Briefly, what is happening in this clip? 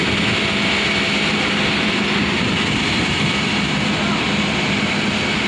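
Steady hum of running machinery, with intermittent knocks and scrapes of marble slabs being lifted and handled.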